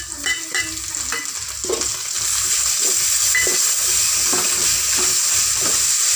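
Onions, green chillies and freshly added ginger-garlic paste sizzling in hot oil in a kadai, stirred and scraped around the pan with a spatula. The sizzle grows louder about one and a half seconds in as the paste is stirred through.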